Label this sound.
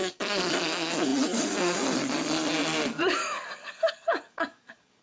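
fart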